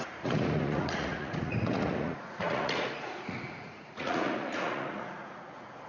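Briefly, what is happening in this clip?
Skateboards rolling over and slamming down on plywood ramps, a wooden box and a hardwood gym floor.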